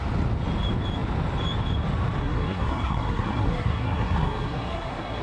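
Small-displacement motorcycle riding at road speed: a steady engine hum under heavy wind rumble on the rider's camera microphone.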